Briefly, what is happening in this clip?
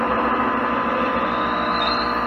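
Metal lathe running steadily, a motor hum with several steady tones.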